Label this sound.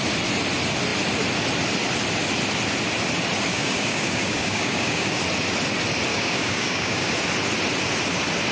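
rushing water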